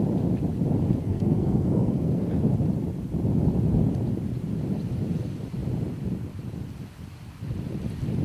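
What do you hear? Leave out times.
Wind buffeting the microphone in gusts.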